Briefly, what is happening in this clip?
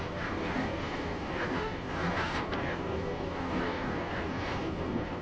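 A train of FEPASA freight boxcars rolling past close by: steel wheels rumbling and clattering over the rail joints in a loud, steady stream.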